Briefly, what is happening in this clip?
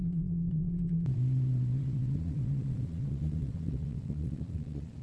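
SUV engine running steadily while driving a dirt trail, a low drone heard from inside the cab.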